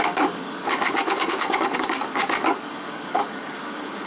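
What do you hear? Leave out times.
A metal spoon stirring and scraping dry, loose soil in a metal saucepan, in quick runs of rapid scrapes against the pan with short pauses and a few single taps in between. The soil sample is being dried over the heat.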